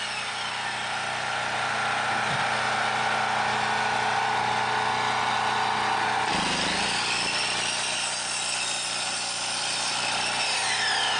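Electric chop saw running and cutting small branches into firewood lengths, a steady motor whine with the rasp of the blade in wood. Near the end the whine falls as the blade spins down.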